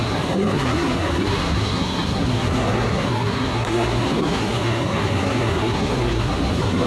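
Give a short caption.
Steady outdoor wind-and-water noise at a harbour shore, with a low steady hum underneath.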